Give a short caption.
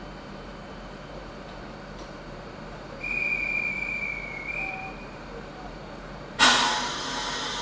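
Passenger train standing at a platform with a steady low hum.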